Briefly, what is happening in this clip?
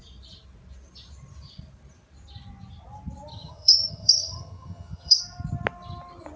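A lovebird giving short, sharp, high-pitched chirps.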